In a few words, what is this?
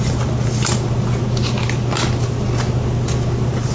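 trading cards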